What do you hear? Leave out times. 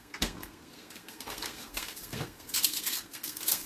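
Kitchen clatter: irregular clicks and knocks of utensils and containers being handled.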